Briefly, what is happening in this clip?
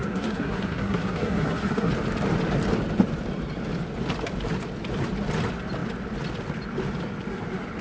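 Toyota Land Cruiser 60 Series driving slowly over a bumpy, rocky dirt track, heard from inside the cab: a steady engine and drivetrain hum, broken by frequent knocks and rattles as the vehicle jolts over the bumps.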